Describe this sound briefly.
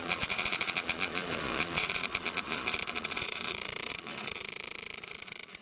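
Onboard sound of a 270 microsprint's engine running hard at racing speed on the dirt, loud and rapidly pulsing.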